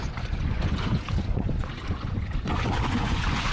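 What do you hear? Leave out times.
Wind buffeting the microphone on open sea, with water washing around the kayak.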